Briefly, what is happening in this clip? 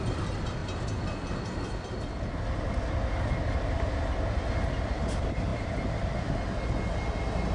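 Freight train rolling on the rails: a steady heavy rumble with wheel clatter.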